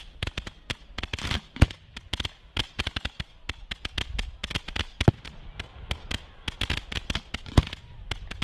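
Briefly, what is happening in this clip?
Display fireworks going off: a few separate sharp bangs.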